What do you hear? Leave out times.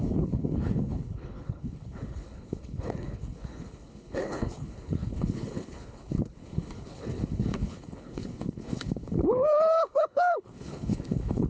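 Skis running through deep powder snow, a steady rumble and hiss with small knocks, and wind buffeting the action-camera microphone.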